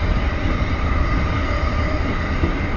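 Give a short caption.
JR East E231-series electric commuter train running along the line, heard from inside the front car behind the cab: a steady rumble of wheels on rail with a whine held on one pitch throughout.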